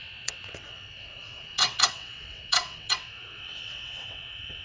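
Four sharp, very short clicks in two close pairs about two and three seconds in, after one fainter click near the start, over a steady high-pitched whine.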